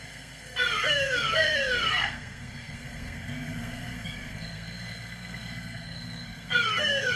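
Police vehicle siren going off in two short bursts, each a quick run of sharply rising, falling whoops, the first about half a second in and the second near the end, over a low background rumble.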